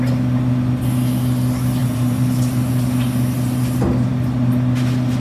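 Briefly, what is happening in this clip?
Steady low electrical machine hum of the room.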